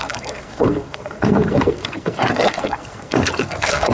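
Lake water splashing and sloshing around a hand as a smallmouth bass is released over the side of a boat, in a few irregular surges.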